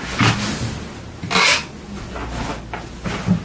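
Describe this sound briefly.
A pink latex balloon being squeezed and rubbed against a furry costume, making four short, loud rubbing squeaks and bumps. The balloon does not burst.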